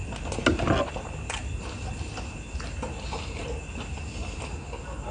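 Bare fingers handling food: rice grains dropped and pieces of saucy devilled chicken scooped from a ceramic bowl. A few light clicks and taps come about half a second to one and a half seconds in, with quieter rustling after.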